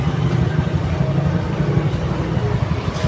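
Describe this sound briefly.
Busy market background noise.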